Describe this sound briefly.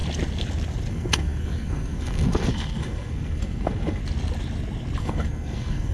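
Wind buffeting the microphone over choppy water lapping at an inflatable boat.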